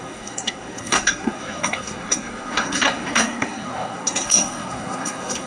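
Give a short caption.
Light clinks and clicks of small metal parts or tools being handled, about a dozen at uneven intervals.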